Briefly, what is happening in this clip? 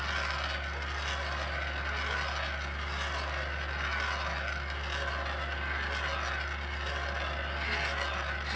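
Mini excavator running steadily, its diesel engine and hydraulics driving a hydraulic R-Top stump drill on the arm.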